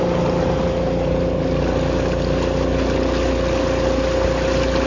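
Electric motor of a DIY electric jet-ski conversion whining at one steady pitch under way, over the rush and splash of water along the hull.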